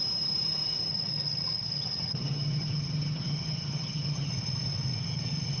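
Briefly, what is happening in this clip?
A steady, high-pitched insect chorus in the undergrowth.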